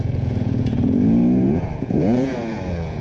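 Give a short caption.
Enduro dirt bike engine revving hard in repeated bursts, its pitch climbing and dropping several times.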